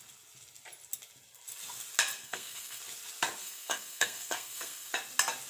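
Crushed garlic sizzling in hot oil in a wok, with a metal spoon scraping and knocking against the pan as it is stirred. The stirring picks up about one and a half seconds in as a string of sharp clicks over the steady sizzle.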